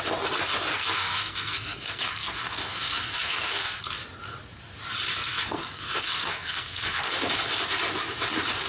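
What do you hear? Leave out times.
Shaving brush face-lathering: wet bristles scrubbing shaving-soap lather against the face, a faint, steady scratchy rubbing.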